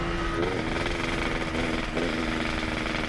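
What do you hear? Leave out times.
Yamaha RX-King 135cc two-stroke motorcycle engine heard from the rider's seat, its pitch rising and falling again and again as the throttle is opened and closed on the move.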